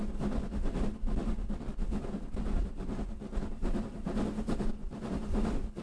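Southern Railway S15 class 4-6-0 steam locomotive 506 working hard up a steep gradient, its exhaust beating in a fast, steady run of chuffs. A low rumble of wind buffets the microphone underneath.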